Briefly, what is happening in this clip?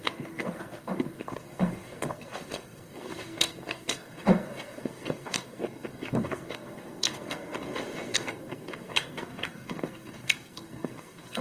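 Close-miked chewing and biting of food: irregular crunchy bites and wet mouth clicks.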